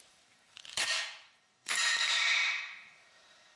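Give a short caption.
Sound-design hits built from processed recordings of painting: about five sudden strikes, each fading out in a long hissing, ringing tail.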